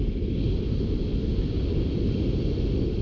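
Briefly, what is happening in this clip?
Wind buffeting the microphone of a GoPro mounted outside a Toyota Tundra pickup as it drives a dirt road: a loud, steady low rumble, with the truck's running noise beneath it.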